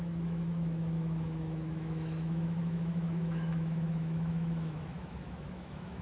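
An engine running with a steady low hum that drops away about four and a half seconds in.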